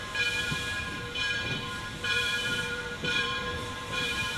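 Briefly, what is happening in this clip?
Steam locomotive working.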